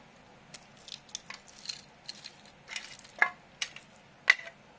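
Pieces of a disassembled laptop charger (circuit boards and broken plastic casing) being handled, clicking and clattering against each other in an irregular run of small sharp clicks, with two louder clacks in the second half.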